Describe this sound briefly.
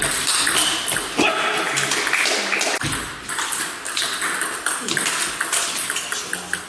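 Table tennis ball being struck by bats and bouncing on the table during rallies, sharp pocks at irregular intervals.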